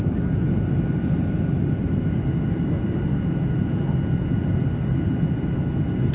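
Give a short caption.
Steady low roar of a Boeing 737-900ER's CFM56-7B jet engines and airflow heard inside the cabin in flight, with a constant high whine from the engines over it.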